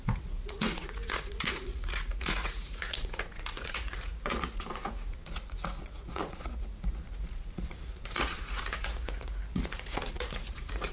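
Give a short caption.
Reading cards being picked up off a tabletop and gathered into a stack by hand: irregular quick papery clicks and rustles of card stock.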